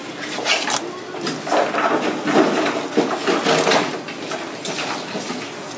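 Knife cutting and scraping along a large golden pomfret's backbone on a cutting board: irregular scrapes with a few light knocks, busiest in the middle, over steady background noise.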